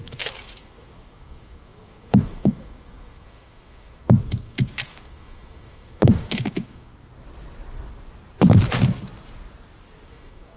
Sound effects > Natural elements and explosions
Falling cone to the ground